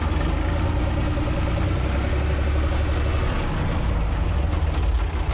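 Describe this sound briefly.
UTB 445 tractor's diesel engine running steadily while driving, heard loud from inside the cab as a low drone.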